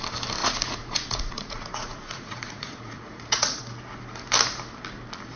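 Plastic card sleeves crinkling and rigid plastic toploaders clicking as trading cards are handled and set down on a table, with two sharper clacks in the second half.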